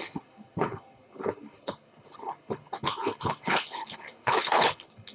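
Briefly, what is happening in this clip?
Cardboard trading-card boxes being handled and opened while foil-wrapped card packs are pulled out and crinkle: an irregular run of rustles, scrapes and crinkles.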